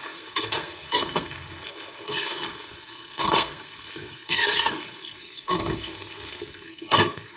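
Metal spoon stirring and scraping grated carrots frying in oil in an aluminium pot, with a faint sizzle between the strokes. There are about eight uneven scrapes against the pan, roughly one a second, as the carrots cook dry for carrot halwa.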